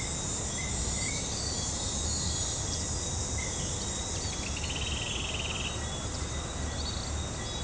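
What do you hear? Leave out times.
Rainforest ambience: the steady rush of a waterfall under a continuous insect drone.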